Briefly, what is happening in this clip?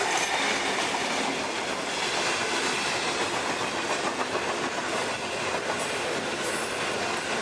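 A diesel-hauled freight train approaches and runs past, its wheels clattering on the rail joints with steady squealing.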